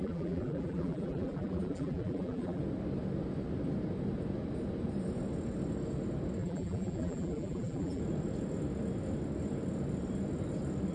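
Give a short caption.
Steady loud roar of an airliner cabin in flight: engine and airflow noise with a deep rumble.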